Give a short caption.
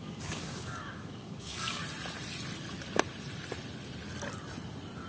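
Water poured over rice to soak it, splashing in two short spells.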